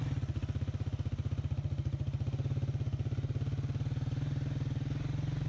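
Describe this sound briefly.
Small motorcycle engine running steadily while riding along a farm road.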